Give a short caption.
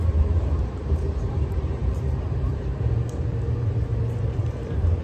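Wind buffeting the phone's microphone: an uneven low rumble over faint outdoor street ambience.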